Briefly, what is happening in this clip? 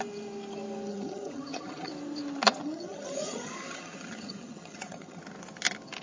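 Small metal parts clicking and clinking as a fuel tank level sending unit is bolted down and its access cover refitted.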